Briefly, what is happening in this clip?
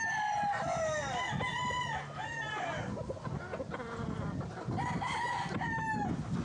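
Chickens calling: roosters crow again and again, the crows overlapping one another, with clucking in between.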